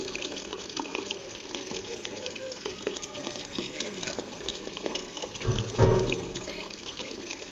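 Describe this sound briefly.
Steady running, trickling water flowing into a small garden fish pond.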